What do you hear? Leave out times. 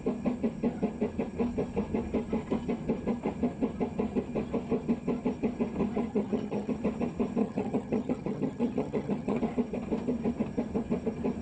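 Narrow-gauge steam locomotive 'Tom Rolt' running under steam, its exhaust beating in a steady, even rhythm over a hissing background.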